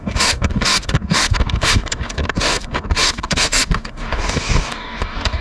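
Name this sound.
cordless drill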